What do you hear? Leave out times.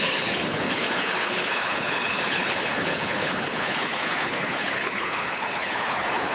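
Two freight trains of tank cars and hooded cars rolling past each other: a steady rumble and clatter of wheels on rail. Short high-pitched wheel squeals break through several times as cars take the curves and switches.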